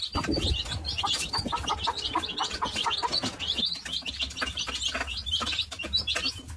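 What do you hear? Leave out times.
Baby chicks peeping almost nonstop in high, rapid chirps, with an adult chicken clucking at times.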